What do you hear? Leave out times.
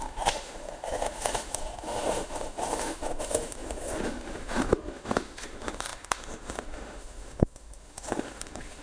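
Close-miked eating: flaky, sugar-coated pastry crackling and tearing as pieces are pulled off by hand and chewed, with crisp crinkly clicks.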